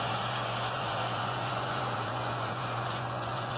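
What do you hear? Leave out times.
Steady engine drone, a constant low hum under an even hiss, heard from inside a vehicle's cabin while a diesel combine harvester works the field outside.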